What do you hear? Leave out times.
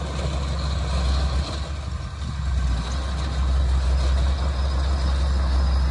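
Small crawler bulldozer's diesel engine running under load as it pushes dirt, its deep steady drone swelling and easing as the machine works.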